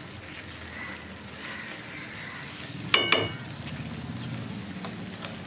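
Thick milk-and-ghee egg korma gravy sizzling in a pan while a silicone spatula stirs it, with one brief, sharp knock of the spatula against the pan about two and a half seconds in.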